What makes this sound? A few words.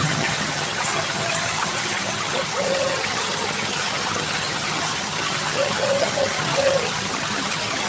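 dove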